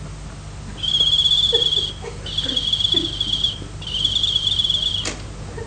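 A shrill, trilling whistle blown three times, each blast about a second long, the departure signal for the train; a single sharp click follows near the end.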